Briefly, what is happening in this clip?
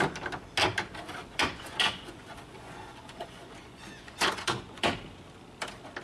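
Plastic grille pieces of a 2022 Ford Maverick being handled and pushed into place: a string of sharp plastic clicks and knocks in irregular clusters.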